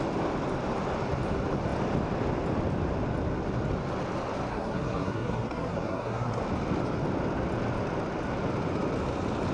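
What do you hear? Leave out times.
Motorcycle under way: the engine's steady drone mixed with a continuous rush of wind noise, with no sharp events.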